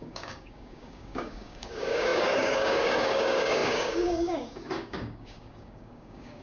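A hair dryer blowing in one stretch of about two seconds, starting about two seconds in and then stopping, with a few light clicks around it.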